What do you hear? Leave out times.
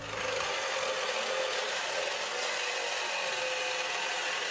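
Macroza wall chaser milling a slot into a hollow clay brick wall.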